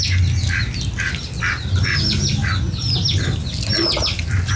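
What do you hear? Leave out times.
Birds calling.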